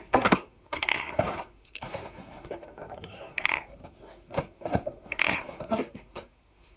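Wrapped sweets and chocolate bars crinkling and rustling in their plastic wrappers as they are picked up and set down on a table, in short irregular spells with brief pauses.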